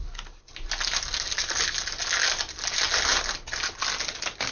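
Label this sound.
foil wrapper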